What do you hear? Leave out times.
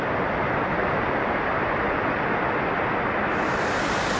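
Waterfall in heavy wet-season flow.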